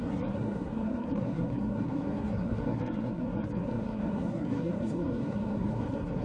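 Steady running noise heard inside a moving JR West 221 series electric train: a low rumble with an unchanging hum.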